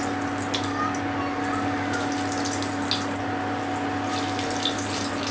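Breaded potato-stuffed bread snacks sizzling softly in hot oil as they are lowered in one by one, with a few small crackles. A faint steady hum runs underneath.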